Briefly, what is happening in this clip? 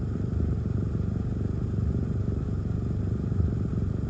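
Steady low rumble of wind and heavy rain on a parked car, heard inside the cabin, with short irregular thumps throughout.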